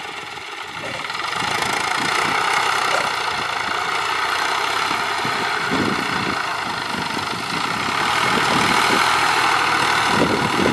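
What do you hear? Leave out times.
Farm tractor engine running as the tractor drives through deep mud.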